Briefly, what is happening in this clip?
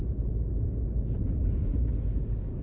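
Car driving along a paved road: a steady low rumble of engine and tyre noise, with a faint steady hum over it.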